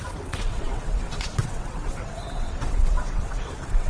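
A beach volleyball struck by hand: a sharp smack about half a second in as the jump serve is hit, and another hit on the ball about a second later, over faint open-air court ambience.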